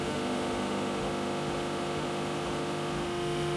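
Loudspeaker playing a steady 50 Hz sine test tone from a C-Audio RA3001 power amplifier driven to its clipping point, heard as one unbroken low tone with many strong overtones. The tone swells slightly near the end.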